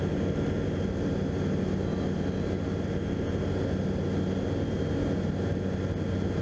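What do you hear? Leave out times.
Skyranger Classic microlight's engine and propeller droning steadily in cruise flight, heard from inside the cockpit, with an even rush of air underneath.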